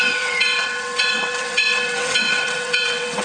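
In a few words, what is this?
steam locomotive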